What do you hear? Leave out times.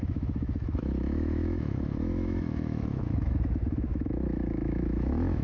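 Dirt bike engine running close by, heard from the rider's own machine, its sound swelling and easing with the throttle as the bike rides a rough dirt trail.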